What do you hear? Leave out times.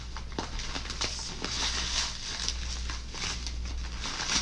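Plastic wrapping and bubble wrap crinkling and tearing as a wrapped package is cut open with a knife. The crackles are irregular.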